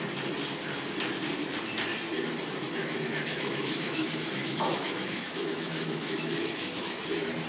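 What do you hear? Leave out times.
Wood being sanded by hand: continuous scratchy rubbing of sandpaper on a wooden cabinet, over a steady low hum.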